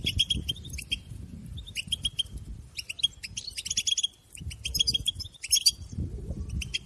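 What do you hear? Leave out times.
European goldfinch giving its rapid stuttering chatter, the 'betbeta' call used to stimulate caged goldfinches to sing. It comes as quick runs of dry, clicking chirps with short pauses, over a low rumbling noise that swells and fades.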